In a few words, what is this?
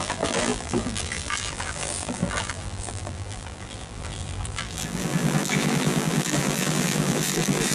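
hand tools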